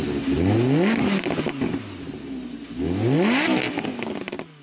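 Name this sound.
car engine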